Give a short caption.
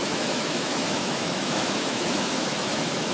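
Steady, even hiss of machinery noise from a turntable pallet-wrapping line with roller conveyors, with a few faint ticks now and then.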